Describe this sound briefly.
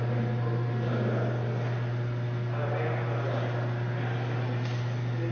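A steady, unchanging low hum, with faint distant voices murmuring above it.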